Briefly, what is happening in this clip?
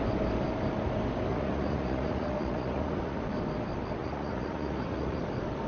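Steady outdoor noise.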